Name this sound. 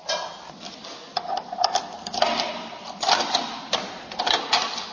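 cell door latch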